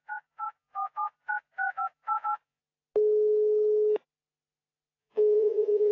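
A phone number being dialled on a telephone keypad: about eleven quick two-tone keypad beeps, then the ringing tone on the line, two one-second tones about a second apart, and a short blip near the end as the call connects.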